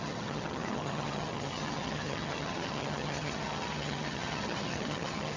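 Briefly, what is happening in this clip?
Freight train cars rolling past on the rails: a steady, loud rolling noise of steel wheels on track, with thin high-pitched wheel squeal coming and going.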